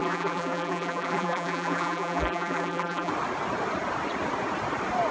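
River water rushing steadily in a fast current.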